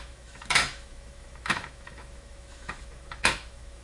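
Small steel hardware (washers, nuts and a threaded rod) being handled and set down on a wooden tabletop: five sharp clicks and knocks, the loudest about a second in and near the end.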